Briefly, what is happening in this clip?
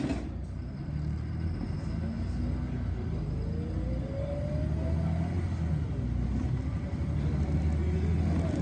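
City bus riding, heard from inside.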